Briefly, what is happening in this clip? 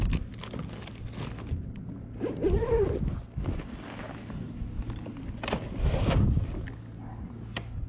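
Fishing tackle being handled: a plastic bait bag crinkling and gear being rummaged, with scattered clicks, knocks and scrapes over a steady low hum.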